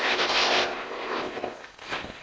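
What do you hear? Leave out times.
Snowboard sliding and carving through deep snow, a broad scraping rush mixed with air noise on the camera.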